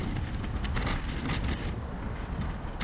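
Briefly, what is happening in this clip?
Road traffic noise heard while cycling along a road.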